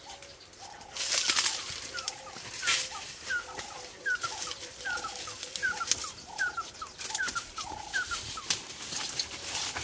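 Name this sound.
rustling vegetation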